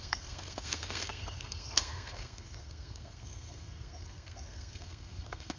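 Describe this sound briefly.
Scattered rustles and sharp clicks of monkeys scrambling over dry leaves and rock.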